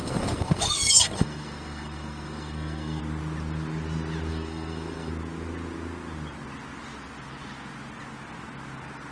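A person's high, wavering cry that lasts under two seconds and cuts off abruptly. A steady low hum with several even tones follows, and it drops to a quieter hum about six and a half seconds in.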